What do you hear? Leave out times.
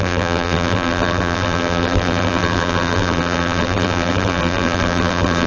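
Yamaha Grizzly ATV engine running steadily at a constant cruising speed, with no change in pitch, under a steady rush of riding wind.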